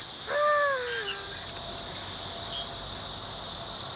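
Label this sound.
child voice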